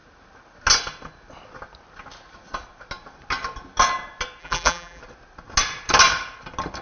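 Irregular metal clicks and clinks as a bolt with its flat washers, lock washer and nut is fitted by hand through a steel coupler guard and pump frame, with a few sharper clanks that ring briefly near the end.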